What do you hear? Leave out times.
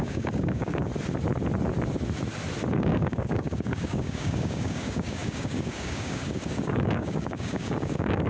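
Wind gusting over the microphone in uneven surges, over the wash of sea waves breaking along the sea wall.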